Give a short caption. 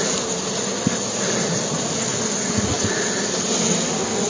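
Honeybee colony buzzing steadily in an opened hive. The winter cluster has broken up and the bees are agitated.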